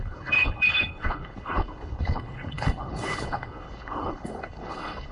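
A bird dog gives two short, high yelps about half a second in, over repeated rustling and crackling of dry brush and grass as the dog and the walker push through the undergrowth.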